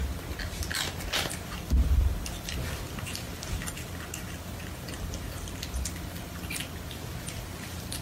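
A cat chewing and crunching dry kibble: scattered faint crisp clicks, with a dull low thump about one and a half seconds in.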